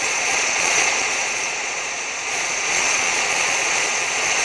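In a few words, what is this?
ambient noise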